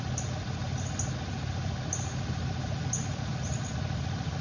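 A steady, very high drone of summer insects, with short, high, falling chirps about once a second, and a low steady hum underneath.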